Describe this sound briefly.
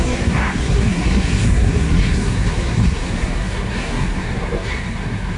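London Underground Central line 1992-stock train pulling out of the platform, a loud rumbling and rattling of wheels on rails with a faint steady motor tone.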